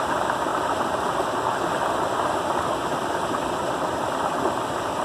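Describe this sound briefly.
Water rushing steadily through a breach in a beaver dam of sticks and mud, pouring over in a small waterfall and churning in the creek below.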